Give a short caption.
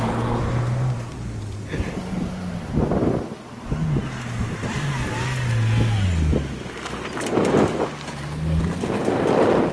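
Mazda Demio rally car's engine at full throttle on a tarmac stage.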